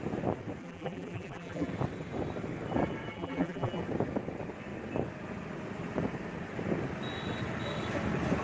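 Road and engine noise from riding a scooter in busy city traffic, with wind buffeting the microphone.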